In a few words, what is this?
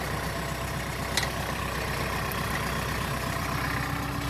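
excavator engine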